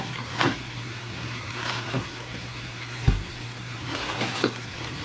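Clear plastic wrapping crinkling and rustling as a paddle is unwrapped by hand, with a single dull knock about three seconds in.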